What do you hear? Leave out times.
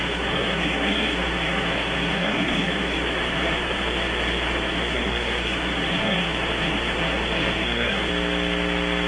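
Steady electrical hum with several fixed tones under an even hiss, from a nest-cavity camera's microphone feed.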